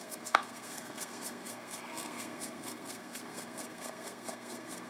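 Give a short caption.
Small metal clicks and knocks as a brass lock cylinder is handled and set into a holding block.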